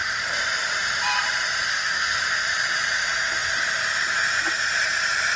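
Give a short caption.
Steady hiss of steam escaping from a 0-6-0 7¼ in gauge live steam locomotive standing in steam, the vapour venting from the top of the boiler ahead of the cab.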